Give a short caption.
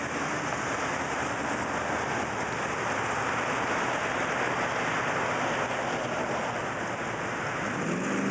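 Steady, dense rush of slow-moving street traffic heard from inside a car.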